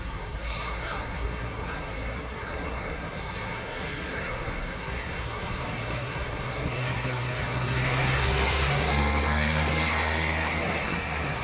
Walking across the different streets, Traffic Sound, Walking towards the Park
Please turn up the volume a little
Binaural recordings, Sony PCM D100 + Soundman OKM II
Taipei City, Taiwan, 28 February 2014